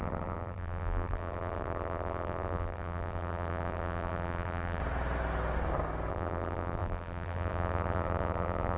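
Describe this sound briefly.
A motor vehicle's engine running under way, heard from on board. Its pitch climbs and falls with speed, and it breaks off briefly several times with a drop in pitch at each gear change.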